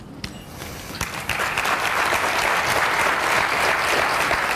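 Audience applauding: the clapping starts faintly and swells about one and a half seconds in into loud, steady applause.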